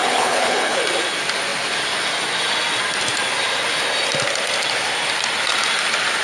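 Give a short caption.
HO-scale model train running along its track, heard from the camera riding on it.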